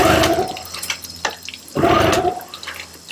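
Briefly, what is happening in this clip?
Two-stroke outboard motor being pull-started by hand.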